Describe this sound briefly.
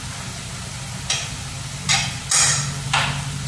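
A cooking utensil knocking and tapping against cookware at uneven intervals, about fifteen sharp knocks.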